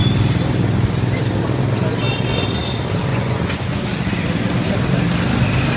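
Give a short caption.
Outdoor background noise: a steady low rumble.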